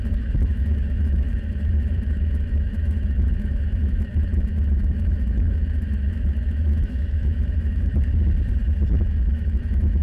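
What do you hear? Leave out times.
Wind buffeting the microphone of a handlebar-mounted camera on a moving bicycle: a loud, steady low rumble, with a fainter steady higher hum above it.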